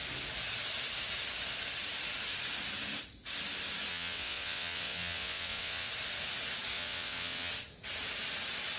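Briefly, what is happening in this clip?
Compressed-air spray gun spraying paint in long passes.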